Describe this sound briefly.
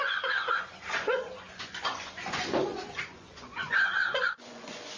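Bathwater splashing and sloshing as a cat that has fallen into a filled bathtub thrashes about.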